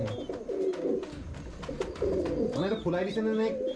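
Domestic pigeons cooing: a run of low, wavering coos, with a man's voice briefly about two and a half seconds in.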